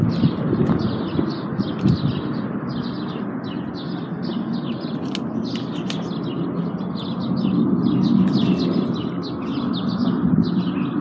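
Small birds chirping continuously, short high chirps coming several times a second, over a steady low rumble that swells a little about seven and a half to eight and a half seconds in.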